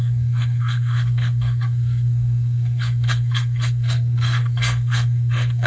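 A paintbrush stroking back and forth across paper, blending two wet colours together. It is a quick run of soft brushing strokes, about four a second, that grow louder about halfway through, over a steady low hum.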